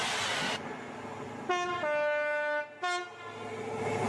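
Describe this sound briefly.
A string of train horn blasts from different trains, about seven in all, some short toots and some longer two-tone sounds.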